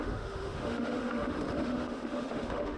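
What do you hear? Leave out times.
Mountain bike rolling along a dirt singletrack: a steady rumble of tyres on dirt and leaves with wind on the microphone, a steady hum under it, and scattered knocks and rattles from the bike over bumps.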